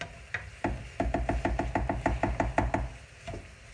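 A cooking utensil knocking rapidly against a frying pan full of frying sausage pieces and lardons: a few separate taps, then a quick, even run of knocks for about two seconds, over a faint sizzle.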